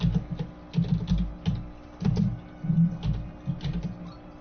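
Typing on a computer keyboard: a run of quick, irregular key clicks as a short phrase is typed.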